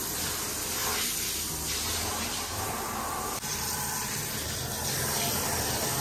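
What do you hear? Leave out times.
Steady rush of water from a hand-held shower head splashing onto a plastic ride-on toy car in a bathtub.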